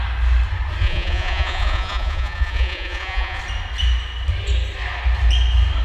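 Basketball bouncing on a gym floor amid voices in a large hall, with a few short high squeaks.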